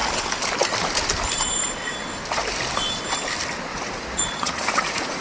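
Mountain stream water rushing and splashing steadily, with a faint high chirp three times, about a second and a half apart.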